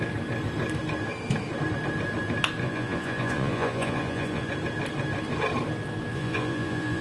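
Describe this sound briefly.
Small, irregular metallic clicks and scrapes of a thin pick-like tool working inside a brass lock cylinder's pin chamber, trying to free a stuck driver pin. A steady electrical hum sits underneath.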